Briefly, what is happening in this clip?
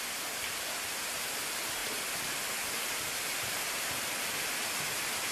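Steady, even hiss with no pitch or rhythm, holding at one level throughout.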